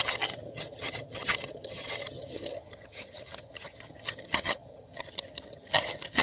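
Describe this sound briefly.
Hands handling small plastic items: a quiet run of light clicks, scrapes and rattles as a zippered star-shaped plastic case is opened and beads and glitter are handled.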